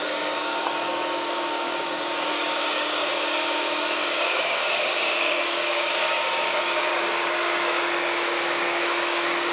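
Carpet extraction cleaner's vacuum running steadily, drawing water up from the carpet through the clear-headed floor wand: a constant rush of suction air with a steady hum under it.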